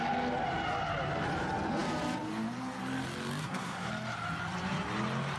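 Drift cars sliding: engines revving up and down over the scrub and squeal of the tyres. The sound changes abruptly about two seconds in to a second group of cars drifting together.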